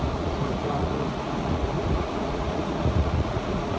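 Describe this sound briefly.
Steady rushing air noise, like a fan running, with an irregular low rumble underneath.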